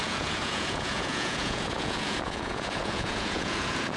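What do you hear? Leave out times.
A pack of Vespa and Lambretta-style motor scooters running together on the move, heard from among the riders: a dense, steady engine noise with individual engine notes rising and falling as riders throttle up and ease off.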